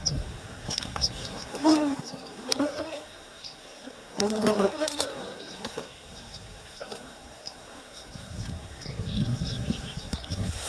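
A flying insect buzzing close by, its hum rising and falling in pitch as it passes, over repeated short high chirps. Near the end, rustling steps through dry grass start.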